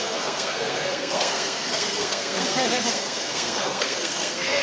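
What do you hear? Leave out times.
Indistinct chatter of many voices in a large, busy hall, with no single voice standing out.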